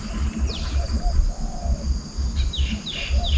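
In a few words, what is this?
birds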